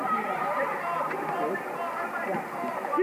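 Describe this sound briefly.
Overlapping chatter of spectators at a water polo game.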